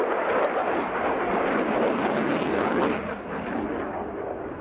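Jet noise from the Eurofighter Typhoon's twin Eurojet EJ200 engines as the fighter pulls a hard 9G turn. The noise fades about three seconds in as the jet draws away.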